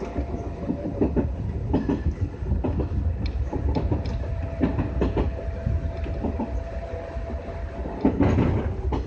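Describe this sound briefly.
JR West 201 series electric commuter train running, heard from the driver's cab: a continuous low rumble with the wheels clacking over rail joints and a steady hum.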